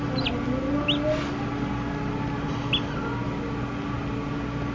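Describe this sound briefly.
Chick peeping from inside a pipped egg during hatching.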